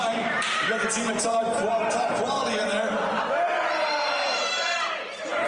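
Several sharp slaps and thuds of wrestling strikes in the ring over the first two seconds, amid men's shouting voices echoing in a hall.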